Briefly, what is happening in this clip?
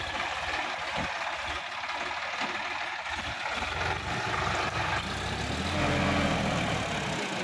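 Sonalika tractor's diesel engine running as it churns through deep mud, a low pulsing chug.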